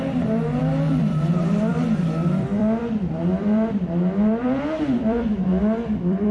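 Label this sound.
car engine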